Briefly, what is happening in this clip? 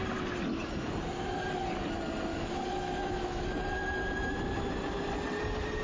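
Go-kart engine running at speed, its steady drone wavering slightly up and down with the throttle.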